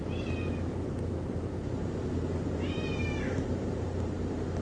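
A cat meowing twice: a short high call, then a longer one about three seconds in that slides downward at its end, over a steady low hum.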